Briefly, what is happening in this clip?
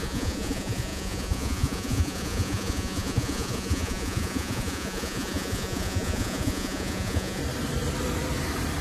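Loud, steady, deep roar of engine and airflow inside the cabin of a Southwest Boeing 737 in flight, with the cabin depressurised and the oxygen masks down during an emergency descent.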